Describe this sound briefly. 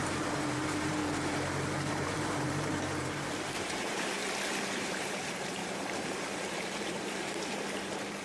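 Water rushing and splashing along the hull of a small motorboat under way, over the steady hum of its motor.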